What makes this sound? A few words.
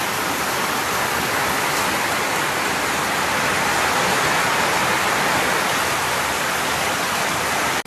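hiss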